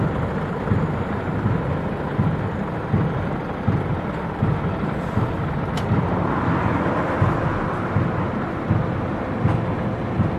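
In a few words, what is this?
tow truck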